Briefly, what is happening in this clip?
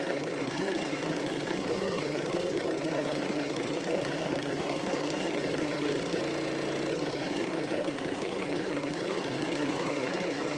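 Gasoline engine of a Harbor Freight portable band sawmill running steadily under load as the band blade saws through an oak log.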